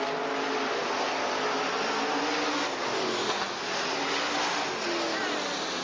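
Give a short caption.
A pack of dirt late model race cars running hard around a dirt oval, their V8 engines overlapping and rising and falling in pitch as they power through the turns and pass by.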